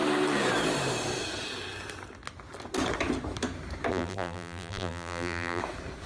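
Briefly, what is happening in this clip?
Eureka heavy-duty commercial upright vacuum, fitted with a new brush roll and belt, running steadily with a motor whine.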